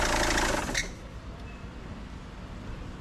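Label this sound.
car engine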